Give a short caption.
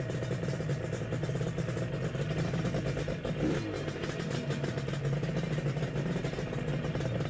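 Yamaha RD350's air-cooled two-stroke parallel-twin engine running steadily at low speed as the bike is ridden slowly, with no sharp revving.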